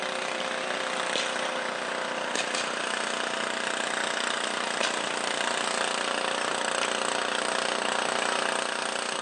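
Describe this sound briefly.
Stock garden tractor's engine running at full throttle through open vertical exhaust stacks, working hard under load as it pulls a weighted sled.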